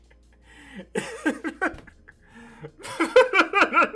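A man laughing in two bouts, the second, about three seconds in, louder and longer.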